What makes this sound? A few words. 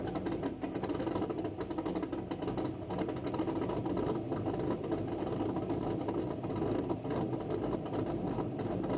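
car engine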